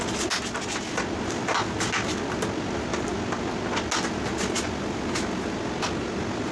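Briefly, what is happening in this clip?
Thin plastic diffuser sheets in an LED TV backlight crackling and clicking as they are flexed and pressed into the frame. The snaps come irregularly, a dozen or so.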